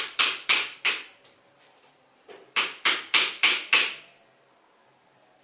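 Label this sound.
metal frame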